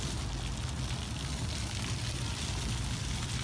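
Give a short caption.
Ground-level fountain jets spraying and splashing onto wet paving stones.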